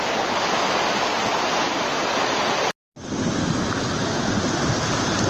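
Fast-flowing muddy floodwater rushing down a street, a loud steady roar of water. It cuts out for a moment about three seconds in, then the rushing resumes.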